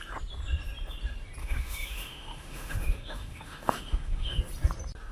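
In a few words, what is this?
bird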